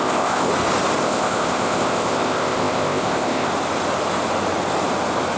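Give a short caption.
Sea surf washing over shoreline rocks.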